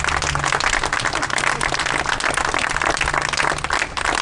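A small crowd applauding, many hands clapping.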